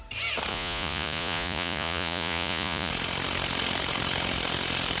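Cordless impact wrench driving a long screw into a timber beam, its hammering mechanism running as a loud, steady rattle that starts about half a second in after a brief spin-up.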